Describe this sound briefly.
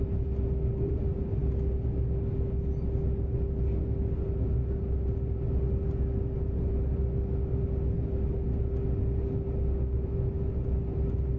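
Inside a passenger train running at speed: a steady low rumble of the wheels on the track, with a constant whine held at one pitch.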